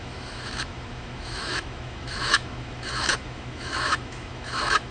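Hand file rasping on wood in six push strokes, each getting louder through the stroke and stopping abruptly, taking down high spots while a wood patch is fitted into a chipped Luger grip.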